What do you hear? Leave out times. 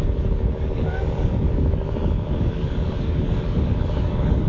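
John Deere 8530 tractor's six-cylinder diesel engine running steadily under the heavy pull of a seven-furrow plough working through the soil.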